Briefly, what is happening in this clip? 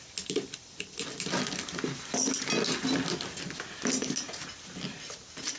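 Irregular clicks, taps and scraping of hand tools (pliers and a hook-blade knife) working a small AC fan motor's copper-wound stator apart, cutting and pulling its lead wires.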